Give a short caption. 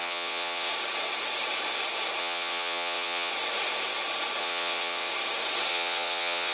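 A 4x24-inch belt sander running steadily with a 120-grit aluminium oxide belt, while an old steel chisel is ground flat against the belt. The sound is an even whine and rush.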